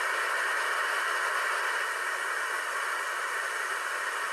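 Radio receiver hiss on the 2-metre amateur band with no station being received: a steady static noise, which dips briefly near the end.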